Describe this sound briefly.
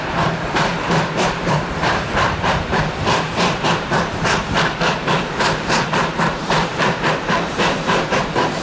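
Narrow-gauge steam locomotive venting steam with a steady loud hiss.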